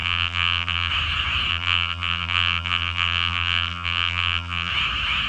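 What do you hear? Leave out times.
A tremendous chorus of many frogs in a flooded rice paddy, calling all at once. The countless overlapping croaks merge into a steady, unbroken din.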